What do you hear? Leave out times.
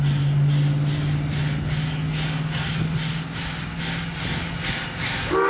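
Steam locomotive working with steady rhythmic exhaust chuffs.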